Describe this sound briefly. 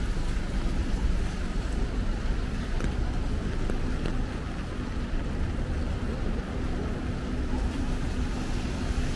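Traffic on a rain-wet city street: cars passing with their tyres hissing on the wet road over a steady low rumble.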